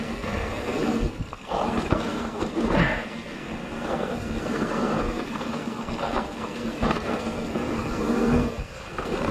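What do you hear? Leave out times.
Full-suspension mountain bike descending dry, hard-packed, dusty dirt singletrack: continuous tyre noise over the ground.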